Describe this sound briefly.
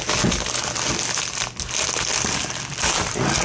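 Poly bubble mailer being torn open and handled: continuous crinkling of plastic packaging with many small crackles.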